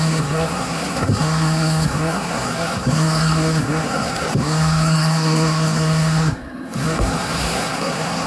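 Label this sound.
valve actuator motor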